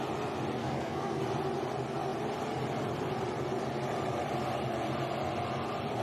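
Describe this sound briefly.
Several wingless sprint cars racing on a dirt oval, their engines running loud and continuous, the pitch rising and falling as the cars go through the turns and down the straights.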